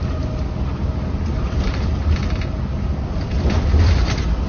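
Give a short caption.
Cabin noise inside an intercity bus at highway speed: a steady low rumble of engine and tyres with a faint steady whine. A few brief rattles or knocks cut through.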